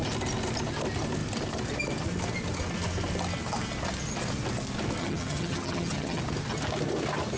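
A horse's hooves clip-clopping at a walk on a gravel lane as a horse-drawn carriage passes close by.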